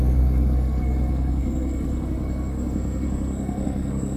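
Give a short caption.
Kenworth W900 semi truck's straight-piped diesel engine pulling steadily at highway speed under a heavy load, with a thin high turbo whistle above the exhaust note.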